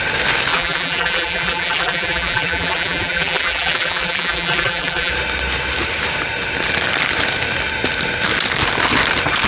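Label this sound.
plastic bag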